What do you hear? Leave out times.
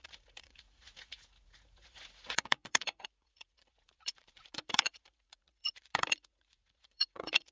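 Steel toe clamps and an Allen key being handled and tightened on a milling machine's steel table.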